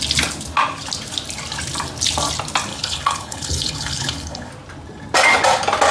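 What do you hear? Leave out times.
Water running from a tap and splashing in a kitchen sink, uneven.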